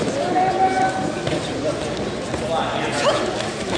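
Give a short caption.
Voices of coaches and spectators calling out in short bursts, with a few short thumps, echoing in a large gymnasium.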